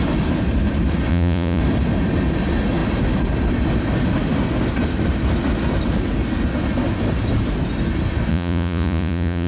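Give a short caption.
Freight train of tank cars rolling steadily past, with wheels rumbling and clacking over the rails.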